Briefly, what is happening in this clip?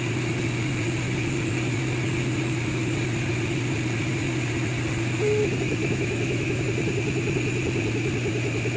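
Longer Ray 5 10-watt diode laser engraver running a job: a steady mechanical hum from its head's cooling fan and gantry stepper motors.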